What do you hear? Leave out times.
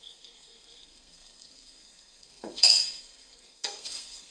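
Thickened barbecue sauce sizzling faintly in a pan while chicken wings are stirred into it, with a utensil knocking and scraping on the pan.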